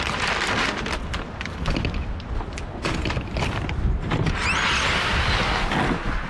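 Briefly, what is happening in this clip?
Footsteps and knocks as a person walks over a wooden deck and through a house door.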